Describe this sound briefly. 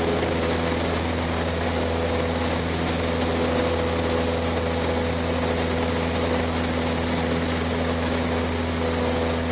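Cessna 152's four-cylinder Lycoming piston engine and propeller droning steadily in flight, with rushing air noise.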